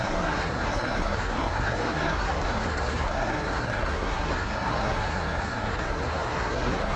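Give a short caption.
Steady road and engine noise of a moving car heard from inside the cabin.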